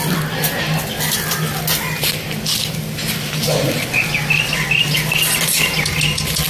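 Two puppies play-fighting on sand: scuffling and pattering of paws, many short scattered clicks over a steady low hum, with a quick run of short high chirps in the second half.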